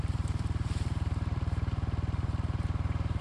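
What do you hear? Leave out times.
Small underbone motorcycle engine idling steadily, with a fast even pulse throughout. A few sharp knocks sound over it, as oil palm fruit bunches are thrown into its trailer.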